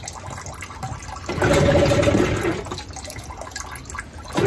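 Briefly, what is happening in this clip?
Tohatsu 8 hp outboard pull-started: two short attempts.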